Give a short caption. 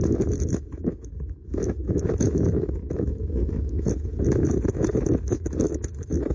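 Kick scooter wheels rolling over a concrete sidewalk: a steady low rumble broken by frequent clicks and knocks.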